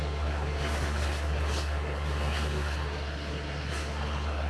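Steady low machine hum from a running motor, with a few light clicks and knocks about one, two and four seconds in.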